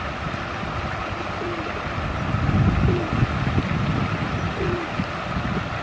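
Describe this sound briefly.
Outdoor background.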